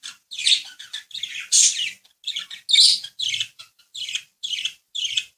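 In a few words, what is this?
bird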